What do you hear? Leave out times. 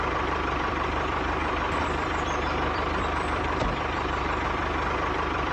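Homemade mini tractor's small engine running steadily, with a constant whine over a fast, even firing beat.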